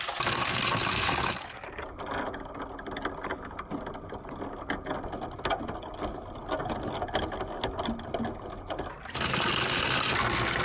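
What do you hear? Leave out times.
Many small balls clattering and splashing as they pour into a shallow tray of water: a dense, fast patter of clicks over a watery wash.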